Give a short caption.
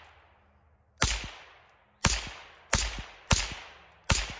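Savage 64 semi-automatic .22 LR rifle firing nine shots at uneven intervals.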